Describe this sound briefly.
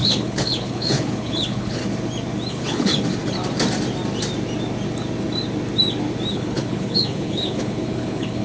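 Newly hatched chicks peeping.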